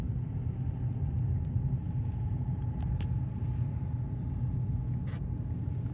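Lada Granta driving at a steady speed, heard inside the cabin: a steady low rumble of road and tyre noise from its non-studded winter tyres, with a faint steady whine that the owner puts down to the gearbox. A few faint clicks.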